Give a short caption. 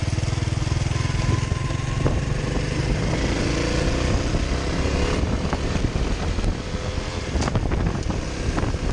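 Honda Innova 125's small single-cylinder engine running on the move, with heavy wind buffeting on the microphone.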